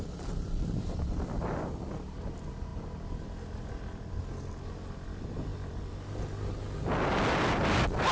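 150 cc motorcycle engine running steadily on a rough dirt road, a low hum under road and wind noise. About six and a half seconds in, wind buffeting the microphone gets much louder.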